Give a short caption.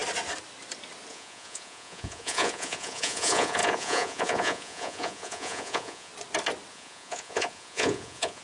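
A new metal brake line being handled and test-fitted along the underbody of a 1993 Jeep Cherokee: irregular taps, clicks and short scrapes of the tubing against the frame and its clips.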